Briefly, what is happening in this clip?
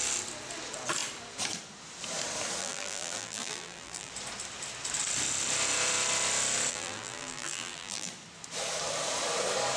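Automatic template sewing machine stitching at high speed in several runs, a fast, steady mechanical chatter, stopping between runs with sharp clicks and clacks.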